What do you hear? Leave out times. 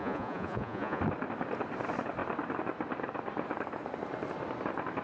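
Fireworks fired from the Taipei 101 skyscraper: a dense, unbroken crackle of rapid pops.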